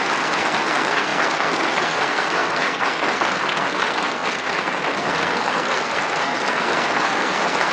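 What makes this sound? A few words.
audience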